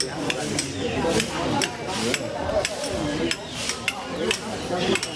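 Sharp metallic clinks of hand tools striking stone, coming irregularly at roughly two a second, with voices in the background.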